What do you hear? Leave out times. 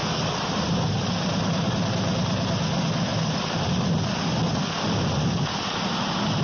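V8 engine of a 1938 Ford Club Coupe hot rod running with its throttle worked by hand at the carburetor linkage. The revs rise and fall a little.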